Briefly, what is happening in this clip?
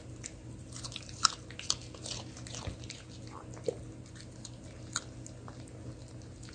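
Shih Tzu biting and chewing a chunk of raw carrot: irregular crisp crunches with quieter chewing between.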